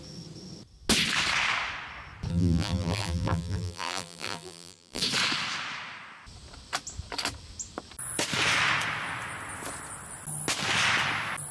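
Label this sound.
rifle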